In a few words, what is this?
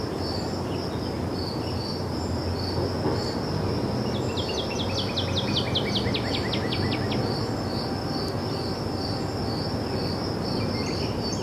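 cricket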